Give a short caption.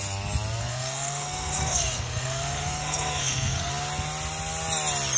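Brush cutter engine running at cutting speed.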